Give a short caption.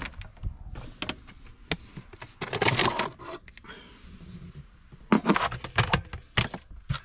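Knocks and clatter of things being handled in a small room.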